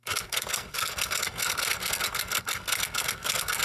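Typewriter keys striking in a fast, even run of sharp clacks, about seven a second, starting just after the beginning, as the typing sound of an intro title card.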